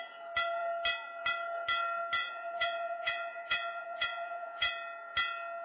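A bell struck about twice a second, thirteen clear ringing strokes that stop about five seconds in, over the noise of a crowd.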